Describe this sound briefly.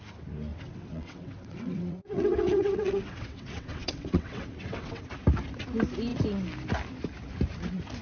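Indistinct chatter of people on a hiking trail, with scattered sharp clicks and knocks over a steady background hiss.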